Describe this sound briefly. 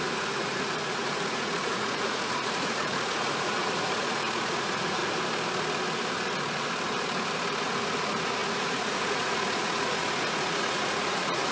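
Inboard six-cylinder turbo-diesel marine engines running steadily, recorded up close in the engine bay as a dense, even mechanical din.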